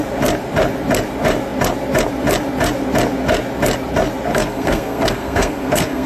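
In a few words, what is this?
rhythmic knocking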